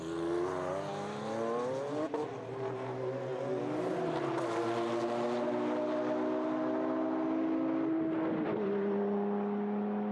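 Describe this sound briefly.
Venturi 400 Trophy's 2,975 cc twin-turbo V6 racing engine under hard throttle as the car passes, its note rising through the revs and stepping down between gears.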